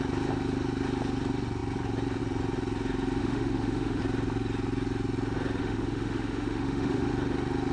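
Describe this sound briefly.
Royal Enfield Himalayan's single-cylinder engine running steadily as the motorcycle rides along a dirt trail.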